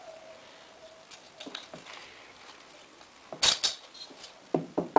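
Perforated metal filter basket being handled as its damaged filter cloth is pulled off: light rustling of the cloth, a pair of sharp clinks about three and a half seconds in, then three quick metallic clinks with a short ring near the end.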